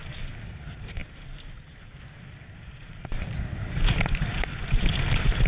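Mountain bike riding fast down a dirt trail, heard from an on-board camera: from about three seconds in, a rough rumble of tyres and wind on the microphone, with sharp clicks and rattles as the bike goes over bumps. Before that, only a quieter steady low rumble.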